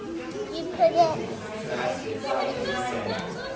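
Indistinct background chatter of children and adults talking in a room. A child's high voice stands out loudly about a second in.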